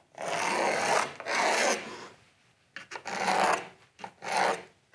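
Pencil drawn along the edge of a spirit level across a plastered wall, scratching in about four strokes, the first and longest lasting over a second, while a guide line is marked.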